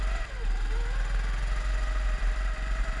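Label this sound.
go-kart engine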